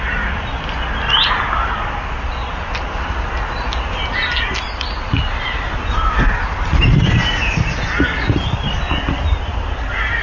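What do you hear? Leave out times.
Birds calling faintly in short, scattered calls.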